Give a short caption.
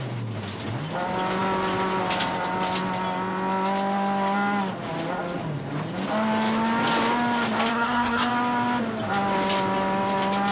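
Honda Civic Type-R rally car's four-cylinder engine, heard from inside the cabin, pulling hard at high revs on a gravel stage.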